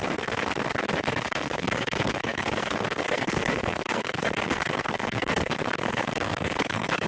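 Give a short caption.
Helicopter in flight heard from inside the open-sided cabin: a loud, steady roar of rotor, engine and rushing air, with rapid crackling pops from wind buffeting the microphone and a faint high steady whine.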